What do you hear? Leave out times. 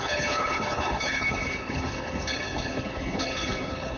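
Dollywood Express No. 70 steam train under way.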